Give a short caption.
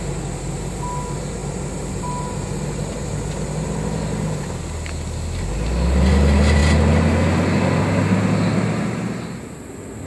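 A 1993 Nissan 300ZX Twin Turbo's 3.0-litre twin-turbo V6 is started.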